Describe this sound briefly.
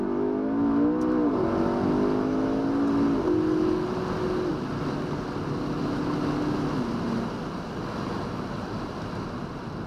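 McLaren MP4-12C's twin-turbo V8 through its sports exhaust, heard from inside the cabin while driving: the engine note climbs under throttle, drops sharply at upshifts and sinks as the car eases off.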